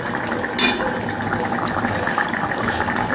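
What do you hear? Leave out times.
A pot of curry chicken neck with butter beans simmering on the stove, a steady low noise. A few sharp clinks of a utensil against the pot break in.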